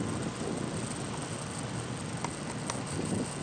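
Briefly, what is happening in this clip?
Riding on a motorcycle.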